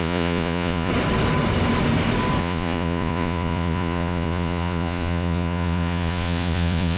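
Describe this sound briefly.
EN57-type electric multiple unit trains running through the station, with a continuous rumble of wheels on rail.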